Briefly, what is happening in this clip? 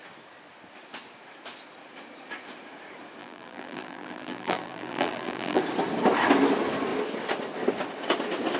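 Siemens Desiro Class 350 electric multiple unit running into a station and along the platform.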